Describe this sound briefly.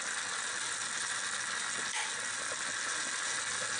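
Food sizzling in a small ceramic pot on a miniature stove while a tiny wooden spoon stirs it, scraping and tapping against the pot.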